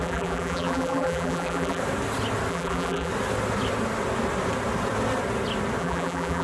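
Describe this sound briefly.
Honeybees buzzing in a steady, continuous hum around an opened hive as its brood frames are lifted out.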